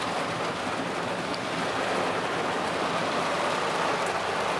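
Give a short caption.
Heavy tropical rain falling on a car's roof and windscreen, heard from inside the car as a steady, dense hiss, with a faint low hum underneath.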